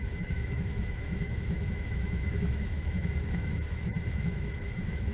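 Passenger train running at speed, heard from inside the carriage: a steady low rumble with a faint, steady high whine over it.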